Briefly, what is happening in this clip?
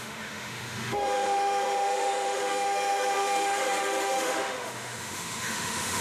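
A BNSF freight train's lead GE ES44DC locomotive approaching and sounding its horn in three blasts.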